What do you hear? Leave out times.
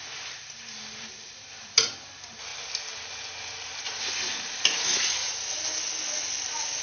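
Vegetable strips and sugar sizzling loudly as they fry in a metal pan, with a spoon stirring and clicking against the pan.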